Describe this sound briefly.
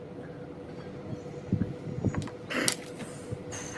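Close-up eating and handling sounds: small clicks, sips and mouth sounds.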